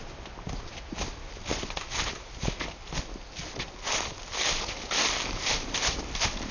Running, on path through forest, dirt ground, leaves, footsteps, NOTL, 2011
On dirt path with leaves in forest, running, Niagara-on-the-Lake (2011). Sony M10.
footsteps, forest, running